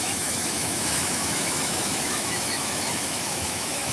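Sea waves breaking and washing up a sandy beach: a steady rush of surf.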